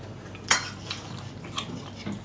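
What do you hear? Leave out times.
Fork clinking and scraping on a ceramic dinner plate, with chewing. Short clinks come scattered throughout.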